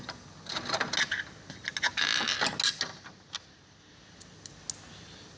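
Small metal clicks and scraping of a T-handle hex key and loose screws being handled against the steel plate of a wall-bed mechanism. The clicks are busiest in the first half, with a denser scraping rattle about two to three seconds in, then things go quieter.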